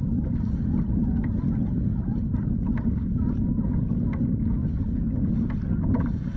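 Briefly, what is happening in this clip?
Steady low rumble of wind buffeting the kayak-mounted camera's microphone, with small splashes of water against the hull now and then.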